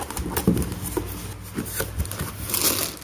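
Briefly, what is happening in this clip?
Packaging being handled while a mixer is unboxed: plastic wrapping crinkling and tearing, with cardboard and foam end caps rustling and occasional knocks as the pieces are moved.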